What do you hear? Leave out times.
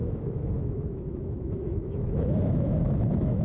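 Boeing 737-800's CFM56 jet engines on approach: a loud low rumble with a wavering hum.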